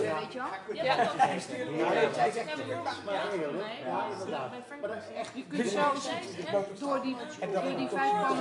Wagenstraat, Den Haag @ 7 o clock Opuh Koffie
weekly Opuh Koffie / Open Coffee The Hague
The Hague Center, The Netherlands, 4 January 2012, ~12:00